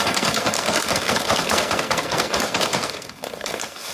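Potting soil poured from a plastic bag, pattering and rattling densely into a clear plastic tote onto a layer of white granules, with the bag crinkling. The pour thins out about three and a half seconds in.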